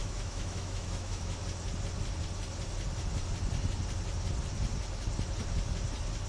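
1976 Chevy Blazer's engine running at a steady idle.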